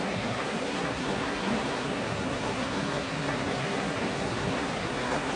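Fast-flowing river rushing: a steady, even wash of water noise.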